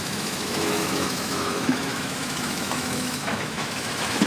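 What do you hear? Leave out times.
Komatsu PC200 excavator's diesel engine running steadily as it digs.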